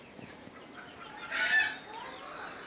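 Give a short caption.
Chickens clucking.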